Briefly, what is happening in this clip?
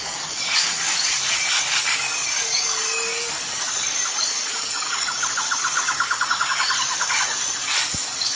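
Insects chirping: a steady high pulsing trill.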